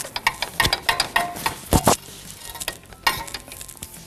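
Metal hand tools clicking and clinking as the nut on a sway bar end link is tightened with a wrench while the link's stud is held with a hex key on an extension. Irregular clicks throughout, with one louder clack about two seconds in.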